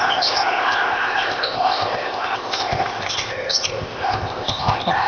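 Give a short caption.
Game sound from a basketball court: sneakers squeaking on the hardwood and the ball dribbling, over a murmur of arena crowd and players' voices.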